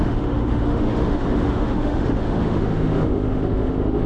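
Yamaha scooter engine running steadily at cruising speed, under heavy wind rumble on the microphone. About three seconds in, the engine hum turns into a steadier, clearer tone.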